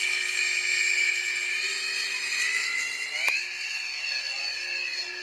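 Electric motor and propeller of a Fun Cub radio-controlled model plane whining at high throttle as it flies past and climbs away. About two-thirds through there is a sharp click and the pitch jumps up, then slowly falls.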